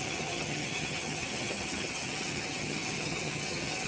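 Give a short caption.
Plastic bag cutting machine with film slitting, running: a steady, even mechanical noise with a faint steady tone and no clear rhythm.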